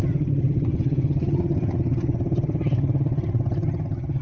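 Small motorcycle engine running close by with a fast, even throb, slowly getting quieter toward the end.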